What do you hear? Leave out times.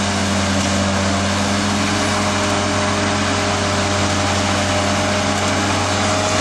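New Holland tractor's diesel engine running steadily under load, driving a rear-mounted straw chopper that shreds and spreads stubble.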